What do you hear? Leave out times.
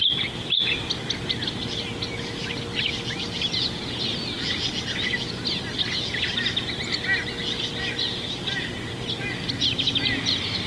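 Many wild birds chirping and calling at once, short high calls overlapping throughout.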